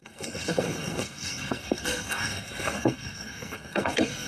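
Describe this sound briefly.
Clear plastic bottle being handled on the ground, giving a few sharp plastic clicks and knocks.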